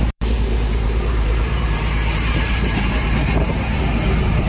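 Vehicle ferry's engine running steadily: a low hum under a rushing noise. The sound drops out for an instant just after the start.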